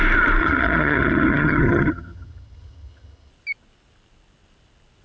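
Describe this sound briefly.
Electric motors and propellers of a home-built wooden H-frame quadcopter whining loudly, the pitch shifting with the throttle.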